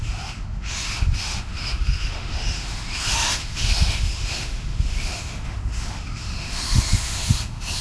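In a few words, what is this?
footsteps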